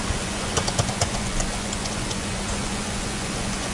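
A handful of faint computer keyboard keystrokes as a password is typed, mostly in the first half, over a faint steady low hum.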